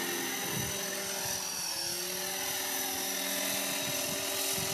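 Blade 450 electric RC helicopter in flight: the steady high whine of its brushless motor and gears with the rotor's hum. The pitch dips briefly and then climbs back about two seconds in.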